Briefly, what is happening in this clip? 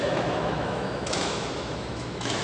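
Badminton rackets striking a shuttlecock in a rally.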